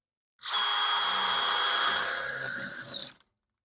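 Cordless drill spinning a cobalt step drill bit at high speed, cutting into sheet metal. The sound starts about half a second in, runs steadily with a high whine, and stops suddenly after about three seconds when the drill is let off.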